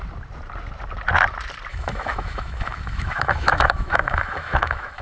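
Water splashing and sloshing at the side of a fishing kayak, with several sudden, irregular knocks or splashes, the loudest about one and a half seconds in and a quick cluster in the middle, over a low rumble of wind on the microphone.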